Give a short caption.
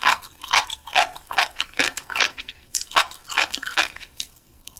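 Close-miked chewing of a mouthful of black flying fish roe.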